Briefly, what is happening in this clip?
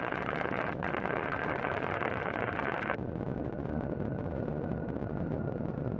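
Light aircraft engine and wind noise in an open cockpit.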